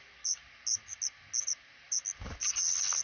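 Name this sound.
nestling birds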